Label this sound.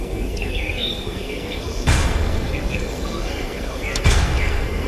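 birds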